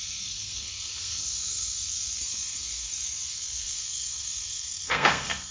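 Mojave rattlesnake rattling its tail in a steady, high-pitched buzz that cuts off suddenly about five and a half seconds in. A brief, louder noise comes just before the buzz stops.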